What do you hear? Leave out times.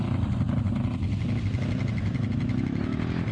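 ATV engines running, with an engine revving up and down at times: a quad bogged down in deep mud being throttled while riders push it free.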